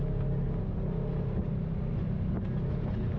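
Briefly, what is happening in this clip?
Polaris RZR side-by-side engine running steadily as it drives along a dirt forest trail, its drone shifting a little up and down in pitch.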